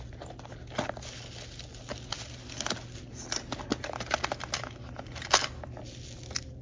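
Woven raffia straw bag being handled: crinkling and rustling with scattered small clicks and knocks as items are pushed inside and the magnetic flap is pressed shut.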